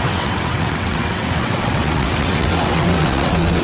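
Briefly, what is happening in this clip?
Street traffic passing, a steady noisy hiss.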